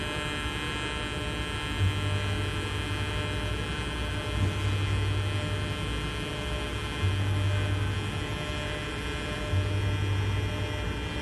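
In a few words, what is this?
welding arc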